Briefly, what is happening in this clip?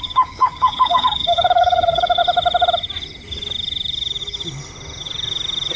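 Frogs calling at night in trains of rapid pulsed notes, over a high pulsing trill that repeatedly breaks off and resumes.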